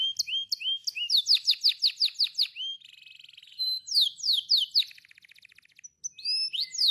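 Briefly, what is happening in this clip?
Domestic canary singing in long rolling trills: fast runs of repeated notes that change pattern from phrase to phrase.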